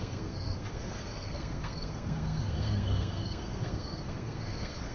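Crickets chirping, short pulsed chirps repeating about twice a second, over a low steady rumble of room noise.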